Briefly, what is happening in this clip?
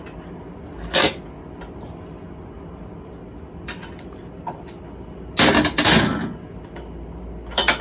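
Metal hand tools and parts being handled while the spark plug is taken out of a small two-stroke engine: scattered clicks and clinks.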